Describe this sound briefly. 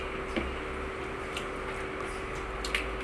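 Eating by hand at a table laden with crab and shrimp: scattered small clicks and squishy crackles of shells being picked apart and food being chewed.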